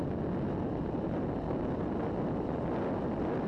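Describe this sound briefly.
Chrysler Valiant's engine under hard acceleration, with wind buffeting on the microphone and tyre noise.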